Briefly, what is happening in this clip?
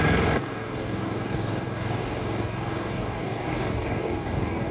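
Small four-stroke lawn mower engine running, cut back and forth between two recordings.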